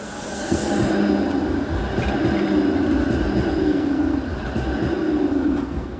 Sound effects > Vehicles
A tram passing by from distance on Insinöörinkatu 23 road, Hervanta aera. Recorded in November's afternoon with iphone 15 pro max. Road is wet.
rain, tampere, tram